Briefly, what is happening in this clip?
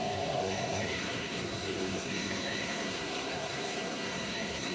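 CNC router at work, its spindle and bit cutting into a melamine board: a steady whine over the hiss of the cut.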